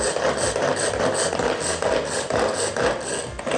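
Pull-cord hand food chopper (Bunbun Chopper) pulled again and again, about two pulls a second, its spinning blades grinding shiso leaves, walnuts, umeboshi and olive oil into a coarse paste.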